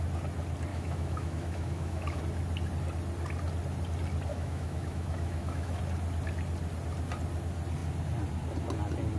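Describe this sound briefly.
Gold powder and sanding sealer being stirred in a metal paint can with a flat wooden stick, over a steady low machine hum.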